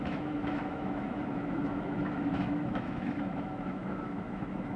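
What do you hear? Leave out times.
Diesel locomotive running along the line.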